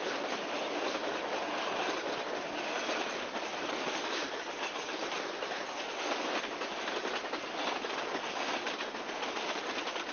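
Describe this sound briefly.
Freight cars of a Union Pacific manifest train rolling past at speed close by: steady wheel-on-rail noise with a continual stream of clicks as the wheels pass over rail joints.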